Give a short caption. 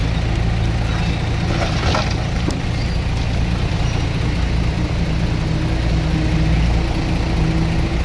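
Heavy diesel earthmoving machinery running steadily under load.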